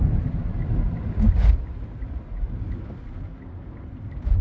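Inside a moving Kia car coasting in neutral at highway speed: a steady low road and tyre rumble, with two heavy thumps, one about one and a half seconds in and one near the end.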